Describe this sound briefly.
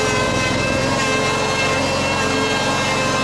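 Electric hand planer shaving a log, with the steady running of the portable gasoline generator that powers it underneath.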